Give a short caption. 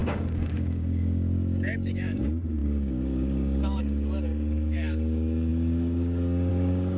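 Mazda Miata's four-cylinder engine pulling through the gears.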